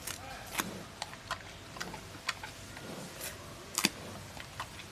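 Giant panda biting and chewing bamboo stalks: irregular sharp cracks and crunches of splintering bamboo. The loudest is a double crack about four seconds in.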